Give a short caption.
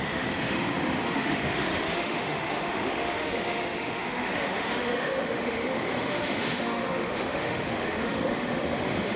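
Freight train of autorack cars passing close by.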